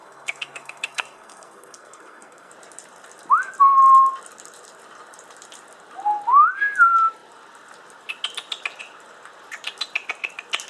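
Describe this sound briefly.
Steady rain, with quick bursts of rapid high chips from a perched male Anna's hummingbird. Three louder whistled notes come at intervals: two slide down and hold briefly, and one rises.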